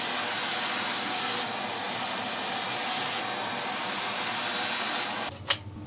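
Handheld vacuum running steadily as it sucks sawdust off a freshly CNC-cut plywood lid, cutting off abruptly about five and a half seconds in. Then come a few sharp clicks and knocks as the hold-down clamps on the CNC bed are handled.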